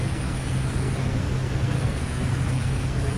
Ribniška ulica, Mestni park, Slovenia - corners for one minute
one minute for this corner: Ribniška ulica, Mestni park, pavilion